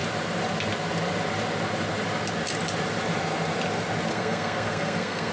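Steady low hum with a few faint crisp crackles: fried papdi being crushed by hand and sprinkled over a paper plate of chaat.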